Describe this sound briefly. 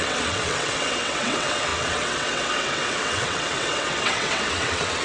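A hair dryer running steadily.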